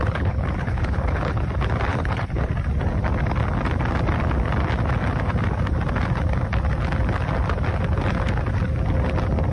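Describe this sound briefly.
Wind buffeting a handlebar-mounted phone's microphone, with road and tyre noise, as a Zero FX electric motorcycle cruises at about 42 mph.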